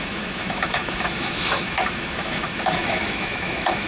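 Small plastic clicks and ticks of a PoE jumper-cable connector being handled and clipped into a router's PoE daughtercard: a few faint ticks in the first second, then three sharp clicks about two, three and four seconds in.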